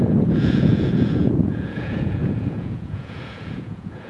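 Wind buffeting the microphone outdoors: a low, noisy rumble that fades gradually.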